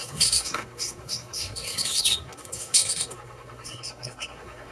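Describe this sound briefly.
Copper magnet wire being pulled by hand through the slots of an alternator stator during rewinding: irregular short scraping rasps and squeaks as the wire rubs against the slot edges and stator core.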